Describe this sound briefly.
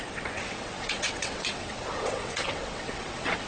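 Boiled crab leg shells being cracked and snapped apart by hand.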